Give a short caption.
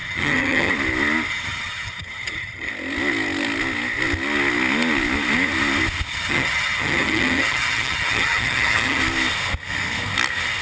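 Honda CRF450R's single-cylinder four-stroke engine at full race pace, the throttle opening and closing again and again so the revs climb and drop, heard on board the bike.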